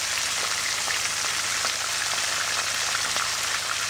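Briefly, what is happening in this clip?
Small river fish deep-frying in hot oil: a steady, dense crackling sizzle that slowly quietens as the fish turns crisp.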